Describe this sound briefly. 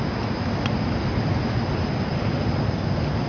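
Crickets trilling steadily in high, unbroken tones, over a low steady rumble.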